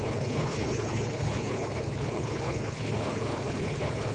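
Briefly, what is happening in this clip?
Sawmill machinery running steadily, an even mechanical hum with a constant whine.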